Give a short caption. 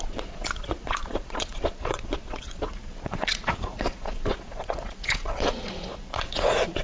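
Close-miked chewing and biting of spicy marinated raw shrimp: a run of irregular crunches and crackles.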